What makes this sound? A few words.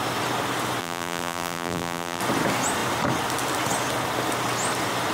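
road traffic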